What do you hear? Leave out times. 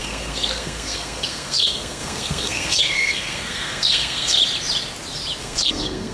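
Birds chirping and tweeting.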